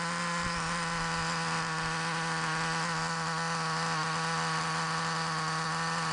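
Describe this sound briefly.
Traxxas TRX 2.5R nitro two-stroke engine in a Revo RC truck running, blipped with the throttle over and over.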